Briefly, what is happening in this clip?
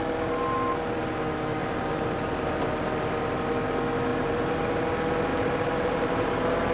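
JCB telehandler's diesel engine running under varying load, its pitch shifting a few times.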